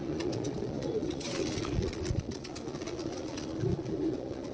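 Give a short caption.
Many domestic pigeons cooing at once, a continuous overlapping burble.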